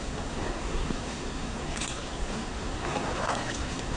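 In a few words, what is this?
wading footsteps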